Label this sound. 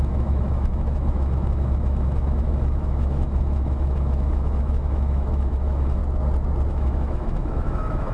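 car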